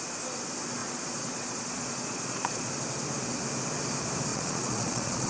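Steady, high-pitched chorus of summer insects, with one short tick about halfway through.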